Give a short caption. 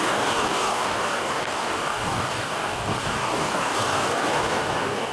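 Small North Sea waves breaking and washing up on a sandy beach.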